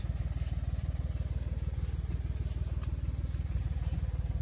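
Tractor engine running with its rope-type tree shaker, the Kadıoğlu Vibrope Master, shaking a walnut tree: a steady, fast, low pulsing, with a few faint ticks.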